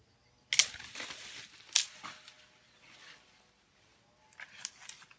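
A leafy branch being pulled from the bushes: two sharp cracks of wood snapping about a second and two seconds in, with dry leaves rustling between them and a few lighter clicks near the end.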